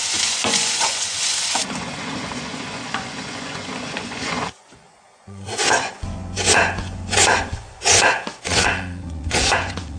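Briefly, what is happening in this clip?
Kitchen knife slicing an onion thinly on a wooden cutting board.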